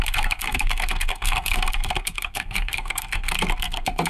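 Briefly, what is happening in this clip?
Continuous typing on a Razer BlackWidow X mechanical keyboard with clicky Razer Green switches (like Cherry MX Blue), a dense stream of sharp key clicks.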